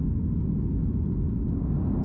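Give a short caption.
Steady cabin noise inside a Boeing 737 MAX 8 climbing after takeoff: the rushing drone of its CFM LEAP-1B engines and the airflow past the fuselage.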